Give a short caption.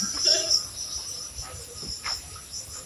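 Insects trilling steadily in a high, pulsing chorus, with a few sharp clicks and knocks scattered through it.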